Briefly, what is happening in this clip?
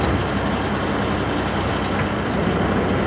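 Inside a moving road vehicle: steady road and engine noise.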